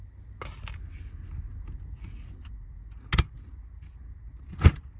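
Small metallic clicks and the rustle of thin wires being handled during soldering work. Two sharp clicks stand out, about three and four and a half seconds in; the louder second one comes as the soldering iron is put back in its metal stand.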